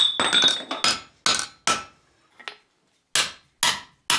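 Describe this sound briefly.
Hand hammer driving a square drift through a punched hole in red-hot iron bar on the anvil, sizing the square hole.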